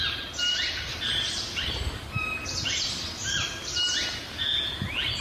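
Wild birds calling in forest, a busy run of short high chirps and quick sliding whistles overlapping several times a second.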